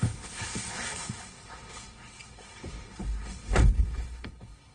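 A few light knocks, then a heavy car door shutting with a deep thump about four seconds in. After it the background hiss drops away, as the closed cabin shuts out the room.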